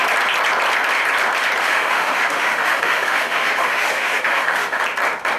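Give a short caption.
Audience applauding: a few scattered claps.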